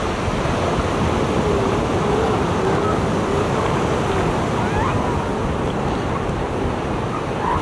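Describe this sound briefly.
Steady surf and wind noise on a beach.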